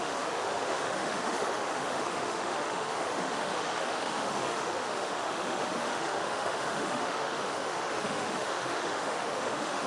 James Bay ambience - lake - distance of 50m from the shore
Inside a pine boreal forest - Quebec, Canada.
lake, exterior, canada, outside, background, pine, forest, outdoor